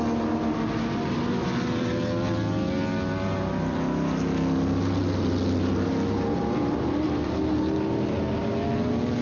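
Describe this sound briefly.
Several vintage modified race cars' engines running hard around an oval track, their pitch rising and falling as they accelerate, lift and pass.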